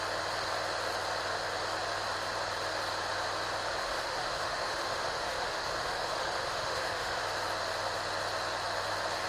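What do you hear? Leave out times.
Steady background hiss with a low hum underneath, unchanging room tone.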